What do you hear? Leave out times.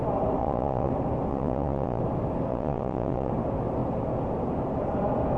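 Badminton doubles in play.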